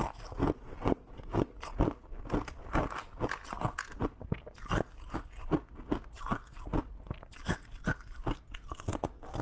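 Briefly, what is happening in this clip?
Clear hard ice being bitten and chewed: a rapid, crisp run of crunches and cracks close to the microphone, with only brief breaks.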